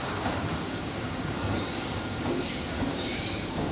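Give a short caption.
The last 12-series passenger coach and the trailing EF60 electric locomotive rolling slowly past, the wheels clacking several times over rail joints under a steady rumble.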